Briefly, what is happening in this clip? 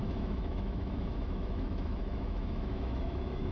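Skyranger microlight's Rotax 912 flat-four engine idling with the propeller turning as the aircraft rolls out on a grass strip after landing and slows almost to a stop.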